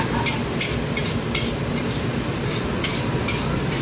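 Metal wok ladle scraping and clanking against a wok as fried rice is stir-fried, in quick, uneven strikes, with the rice sizzling. Underneath is a steady low rush from the wok range.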